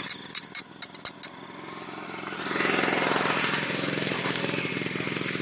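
About six sharp metallic clicks and rattles in a second and a half as a sprung rusty metal rat trap is picked up by hand. Then the steady hum of a small engine swells in about two seconds in and keeps running.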